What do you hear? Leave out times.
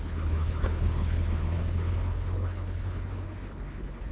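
Street noise.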